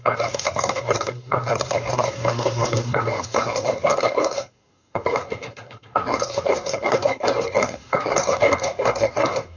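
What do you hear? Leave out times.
Stone pestle being rubbed hard back and forth on a flat stone mortar, a rapid grating grind.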